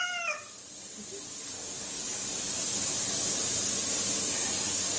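A wet cat gives one drawn-out complaining meow about a second long as it is held in the shower, then the shower's water spray hisses steadily, building over a couple of seconds and holding.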